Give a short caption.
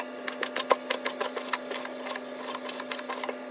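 Kitchen knife cutting raw rockfish into small pieces on a plastic cutting board: light, irregular taps.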